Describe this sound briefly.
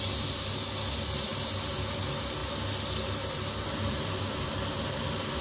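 Sliced onions sizzling in hot oil.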